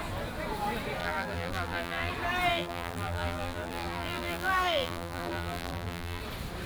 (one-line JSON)
{"title": "Minsheng St., Hukou Township - Outdoor traditional market", "date": "2017-08-26 07:34:00", "description": "Outdoor traditional market, traffic sound, vendors peddling, Binaural recordings, Sony PCM D100+ Soundman OKM II", "latitude": "24.90", "longitude": "121.05", "altitude": "85", "timezone": "Asia/Taipei"}